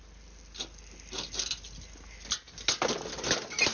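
Bricks being loaded by hand into a tipper van's bed, knocking and clinking against other bricks in irregular clatters that grow busier after the first second.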